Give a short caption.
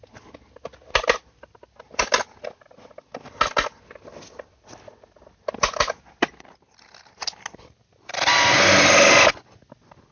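Center punch striking the sheet-metal shelf with about five sharp clicks.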